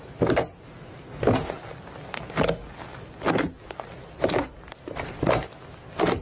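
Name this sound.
slime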